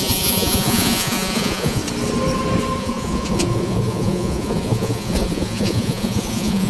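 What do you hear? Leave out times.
Wind buffeting the microphone and rumble from a bicycle riding along a pavement.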